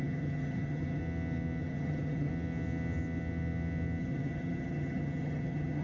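Steady cabin drone of a jet airliner climbing after take-off: engine and airflow noise with a strong low hum and several steady whining tones above it.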